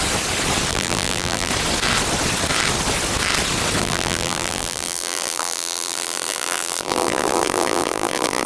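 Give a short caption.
Plasma cutter torch hissing steadily as it cuts steel sheet.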